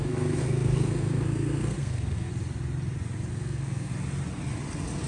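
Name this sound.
vehicle engine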